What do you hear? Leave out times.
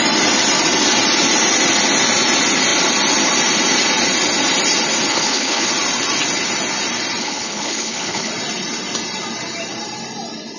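Homemade sugar-and-potassium smoke bomb burning with a steady hiss.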